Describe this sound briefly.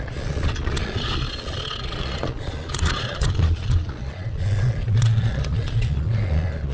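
Wind buffeting an action camera's microphone during a fast bicycle ride, with constant rattling and knocks from a single-speed cyclocross bike over rough ground.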